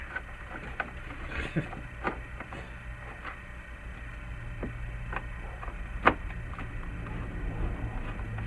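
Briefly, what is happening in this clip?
Irregular clicks and taps of a long screwdriver working in behind a plastic vehicle dashboard.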